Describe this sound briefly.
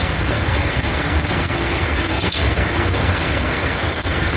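Rain beginning to fall, with scattered single drops ticking sharply on nearby surfaces over a steady patter.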